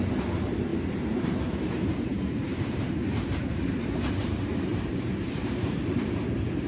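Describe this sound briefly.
Freight train wagons rolling past close by, wheels clattering over the rail joints.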